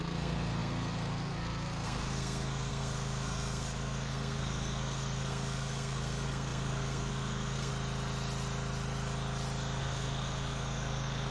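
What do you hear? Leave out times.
Pressure washer engine running steadily while a foam cannon sprays soap, with a constant hiss of spray over the engine note.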